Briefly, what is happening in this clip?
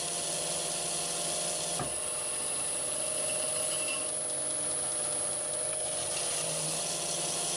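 Myford ML7 lathe running with a steady motor and belt-drive hum while its spindle disc brake is worked by hand; a few sharp clicks come from the brake lever and caliper, and the high hiss drops away and returns several times.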